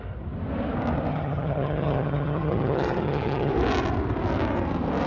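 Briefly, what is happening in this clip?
Lockheed Martin F-35A Lightning II's F135 afterburning turbofan.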